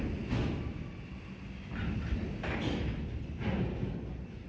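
Mercedes-Benz coach bus's diesel engine running with a steady low rumble as the bus pulls slowly forward and turns close by. Several short hissing bursts break in, about four in all.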